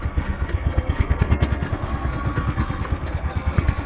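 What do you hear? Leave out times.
Small motor of an outrigger boat running steadily, with a fast, even chugging beat.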